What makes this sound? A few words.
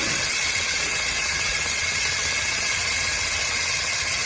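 cordless drill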